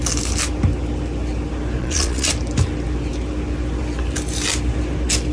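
A knife cutting and scraping through soft, sticky bread dough on a plastic-wrapped countertop. There are a few faint scraping strokes, with two soft knocks in the first three seconds.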